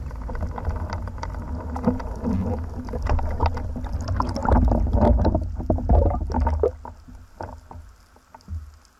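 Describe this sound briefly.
Underwater noise picked up by a camera mounted on a speargun during a spearfisher's fast ascent: a steady low rumble of water movement and fin kicks, with many small clicks and knocks from the gun and housing.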